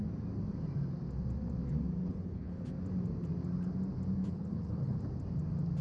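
Jet skis running past at speed, their engines a steady drone that rises and falls slightly.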